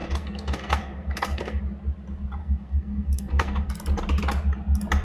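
Typing on a computer keyboard: quick, irregular keystrokes in short runs, over a low steady hum.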